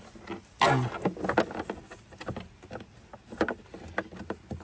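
Irregular plastic clicks and knocks from a car's glove box being worked loose by hand and with a flat screwdriver. The loudest knock comes about a second in.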